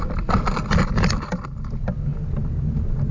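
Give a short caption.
Dog bike trailer heard from inside its cabin.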